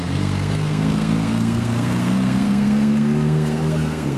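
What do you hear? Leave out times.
A car driving past close by.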